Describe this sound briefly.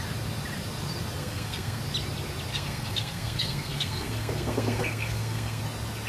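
Wild songbirds chirping.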